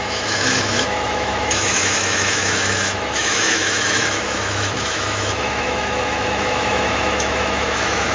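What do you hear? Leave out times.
Wood lathe running with a steady hum while a hand-held turning chisel cuts into a spinning wooden table leg. The cutting is a dry scraping hiss that swells and fades in bouts as the tool is worked along the wood.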